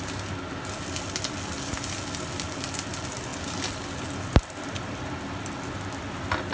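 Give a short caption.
Egg and oyster omelette sizzling and crackling in hot oil in a frying pan, with a spatula working in the pan as it is lifted out.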